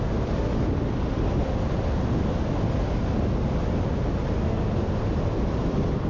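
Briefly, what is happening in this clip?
Steady, loud rushing of wind buffeting the microphone, heaviest in the low end, with a few faint short hums here and there.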